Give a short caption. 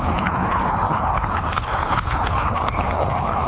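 Heavy wind noise buffeting a motorcycle-mounted camera's microphone at road speed in heavy rain, over the hiss of wet tyres throwing spray.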